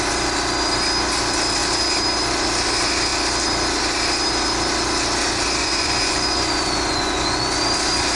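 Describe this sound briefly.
Corded electric drill running on metal, its motor whine sagging in pitch each time it bogs under load and climbing back as the load eases.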